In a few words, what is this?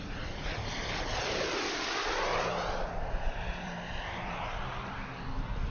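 model glider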